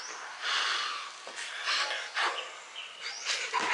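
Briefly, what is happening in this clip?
A person breathing hard in quick, noisy breaths from the exertion of burpees.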